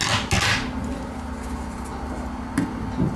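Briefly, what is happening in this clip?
Small metallic clicks and taps of steel tweezers working on a smartphone's opened motherboard.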